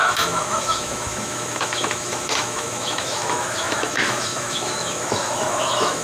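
A few light clicks and knocks from a DVD player's power-supply circuit board and test leads being handled on a workbench, with a bird clucking briefly in the background near the start.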